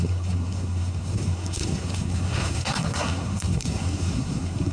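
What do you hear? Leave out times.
Dill plants being picked by hand.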